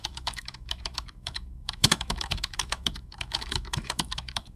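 Rapid, irregular key clicks of typing on a computer keyboard, over a low steady hum.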